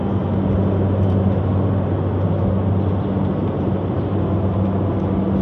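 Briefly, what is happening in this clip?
Building ventilation fan running with a steady rushing noise and a low hum.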